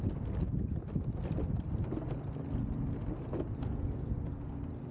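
Wind buffeting the microphone, a steady low rumble with scattered clicks.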